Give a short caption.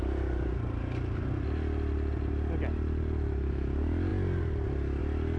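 Dirt bike engine running while riding a trail, the revs rising and falling again and again.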